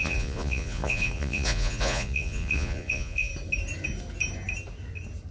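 Milk squirting from a water buffalo's teats into a metal pail during hand milking: short ringing spurts in an even rhythm of about three a second.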